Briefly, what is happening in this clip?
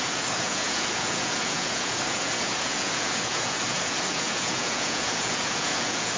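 Steady hiss and hum of laboratory equipment fans and air handling, unbroken and even in level.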